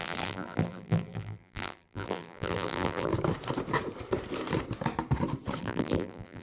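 Plastic air-column packing wrap crinkling and rustling as it is handled, mixed with knocks and scrapes of the cardboard box. The rustling is irregular, with a sharp loud knock about two-thirds of the way in, and it dies down near the end.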